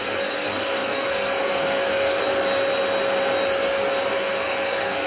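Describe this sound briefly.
Hoover PowerDash Pet carpet cleaner running, its motor giving a steady drone with a whine, the level slowly rising and falling.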